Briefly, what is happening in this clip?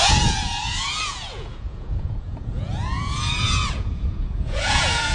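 A 5-inch FPV quadcopter's brushless motors (iFlight Xing Camo 2207 1800KV) and propellers whining.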